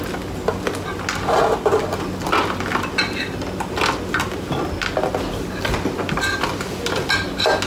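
Metal spoon scraping ground meat off a plate into an aluminium foil pan: irregular scrapes and light clinks of spoon on plate, with a few sharper clinks near the end.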